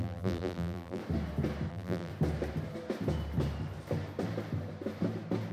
Ramblas, Barcelona, Spain - Papeles Demonstration
Demonstration of people "without papers" Drums, cheering. Sony MS mic